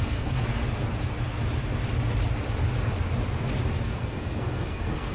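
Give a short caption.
Cab noise of a WAP4 electric locomotive on the move: a steady heavy rumble of the running train with a constant hum.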